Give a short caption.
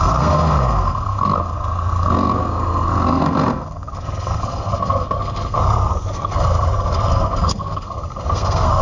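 Formula Renault single-seater's engine, heard onboard: revved unevenly in bursts as the car pulls away from a standstill, with two brief dips.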